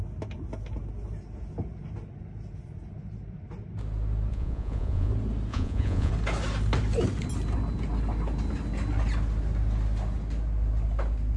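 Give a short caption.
Rough sea and wind rushing past the deck of a large yacht, with scattered sharp clicks.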